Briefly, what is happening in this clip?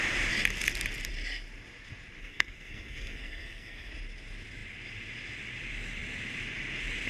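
Snowboard base and edges sliding and carving over packed snow: a steady scraping hiss that swells and eases with the turns.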